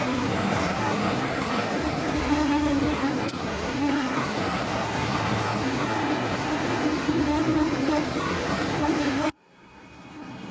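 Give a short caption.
A Renault 103-54 tractor running steadily as it drives a Keenan Easi-feeder 115 diet wagon, whose paddles are mixing silage, with a steady hum over the machinery noise.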